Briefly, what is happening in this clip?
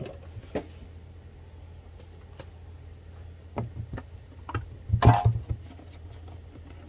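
Irregular clicks, taps and knocks of small plastic ink cartridges and continuous ink system parts being handled, over a steady low hum.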